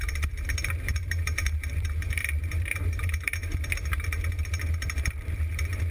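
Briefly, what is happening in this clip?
Dryland dog-sled rig rolling fast over a dirt and gravel trail behind a three-husky team: a steady low rumble and rattle of the wheels and frame.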